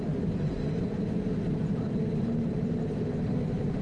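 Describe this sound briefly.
Trolza-5275.03 "Optima" trolleybus running, heard inside the cabin: continuous road and running noise with an electric traction motor hum that slides down and up in pitch as the trolleybus slows and picks up speed, over a thin steady high whistle.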